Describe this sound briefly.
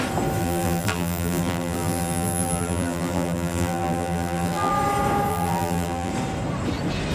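Train of new K3 Premium economy coaches passing at speed: a steady rumble of steel wheels on the rails.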